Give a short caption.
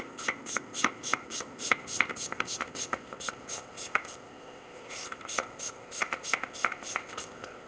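Socket ratchet clicking in quick runs, again and again, as the drive shaft flange bolts are run down snug.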